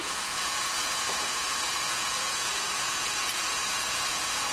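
An electric air blower running steadily: an even rush of air with a faint constant whine.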